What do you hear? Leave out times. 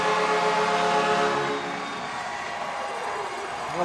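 Ice hockey arena goal horn sounding a steady multi-note chord after the home team's overtime winner.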